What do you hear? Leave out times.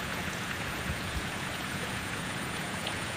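Steady riverside ambience: an even, soft rush of flowing river water.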